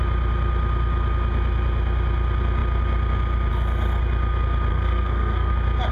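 A beam trawler's engine running steadily, a constant low drone heard from inside the boat's cabin.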